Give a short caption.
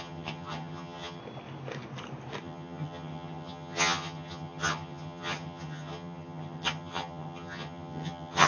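Close-miked biting and chewing of crisp raw vegetables.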